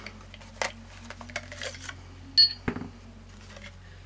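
Light clicks and taps of a clear plastic barrel tube and pistol parts being handled and set down, with one sharper clack that rings briefly about two and a half seconds in, followed by a smaller knock.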